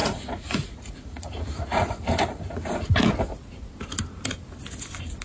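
Small plastic clicks and rustling as jumper wires are handled and pushed onto an Arduino Nano screw-terminal carrier board, with one louder click about three seconds in.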